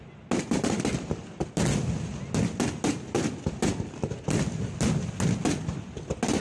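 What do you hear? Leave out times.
Professional fireworks display.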